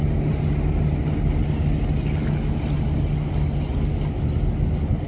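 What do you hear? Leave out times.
Large container ship under way, its engines making a low, steady droning hum.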